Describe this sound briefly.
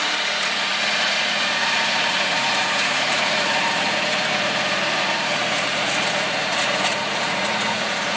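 A mini crawler tractor's 954 cc two-cylinder diesel engine runs steadily under load while its rear Zanon flail mower's spinning rotor shreds tall grass and weeds, a dense continuous whirring.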